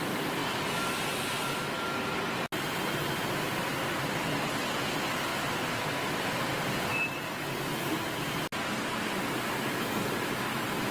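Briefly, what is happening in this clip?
The 1878 Goddard & Massey beam engine running, giving a steady mechanical hiss and rumble with no clear beat. Three very brief dropouts break it.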